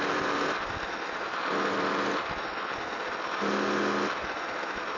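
Metal lathe turning a square aluminum blank round under power feed, taking an interrupted cut as the tool catches the corners. A steady hiss of cutting, with a low hum that swells in briefly about every two seconds.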